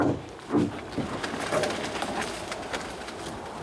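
Gear being handled in the dark: a hollow knock right at the start and a smaller one about half a second in, then faint clicks and rustling.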